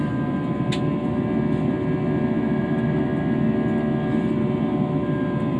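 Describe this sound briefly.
Cabin noise aboard an Airbus A320-232 in its climb: a steady rush of air and engine noise from its IAE V2500 turbofans.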